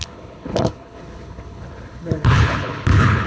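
Basketball bounced on a hardwood gym floor: a few sharp bounces, the loudest in the second half, each followed by an echo in the large hall.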